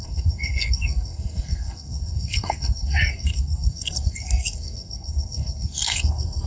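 Insects trilling steadily in a fast pulsing high chirr over a low rumble of wind, with a few short crisp crunches and clicks as fresh jujube fruits are bitten and chewed.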